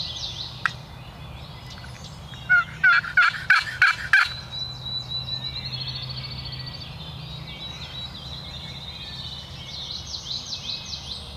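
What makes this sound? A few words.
turkey call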